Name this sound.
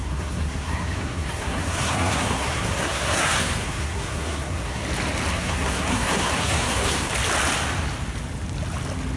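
waves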